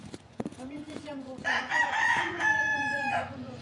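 Rooster crowing once, a loud call of nearly two seconds that ends in a long held note.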